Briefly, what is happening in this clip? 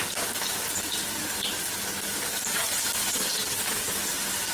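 Masoor dal pakoras deep-frying in hot oil over a low gas flame.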